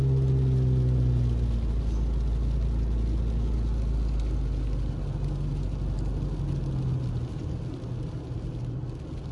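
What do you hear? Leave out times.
Car driving on a rain-soaked road, heard from inside the cabin: a steady low engine hum and the hiss of tyres on wet pavement.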